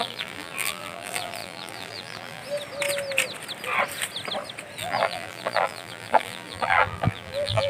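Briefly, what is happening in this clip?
Chickens clucking.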